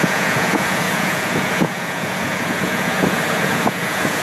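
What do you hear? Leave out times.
KiHa 48 diesel railcar running along the line.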